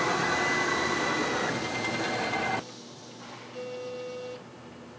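Onefinity hobby CNC router cutting walnut: the Makita router motor running with the whine of the stepper motors driving the gantry, stopping abruptly about three seconds in. After that only a faint brief hum.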